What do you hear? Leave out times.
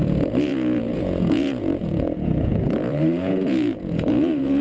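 Motocross bike's engine, recorded on board at race pace, its pitch climbing and dropping again and again as the throttle is opened and closed and the gears are changed.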